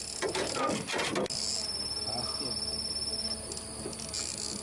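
Spinning fishing reel whirring and ticking steadily for about three and a half seconds from one and a half seconds in, as a hooked fish is played on the line. A few sharp knocks come just before it.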